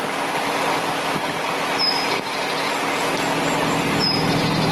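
Narrowboat engine running steadily while under way, a low even hum. A bird gives two short high calls, about two and four seconds in.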